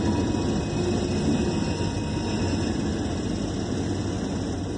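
Three diesel freight locomotives running steadily while they pull a train, heard as an even engine drone with a faint hum.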